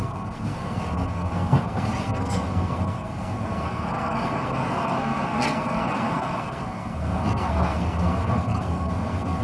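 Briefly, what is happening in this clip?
Newag Impuls electric multiple unit running along the line, heard from the driver's cab: a steady low rumble of wheels on track with a faint steady whine above it and a few light clicks.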